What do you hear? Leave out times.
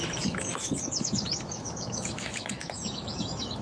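Songbirds chirping and trilling in a busy chorus of quick, high calls.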